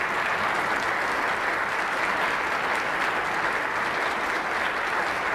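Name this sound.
applause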